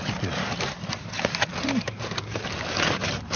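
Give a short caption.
Aluminium foil crinkling and crumpling as gloved hands peel it open, an irregular run of crackly rustles with louder crunches throughout.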